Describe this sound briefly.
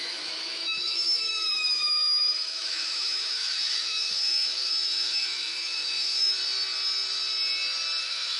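Cordless circular saw cutting plywood.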